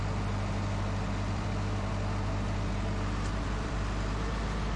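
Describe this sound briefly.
Diesel generator set running steadily under load.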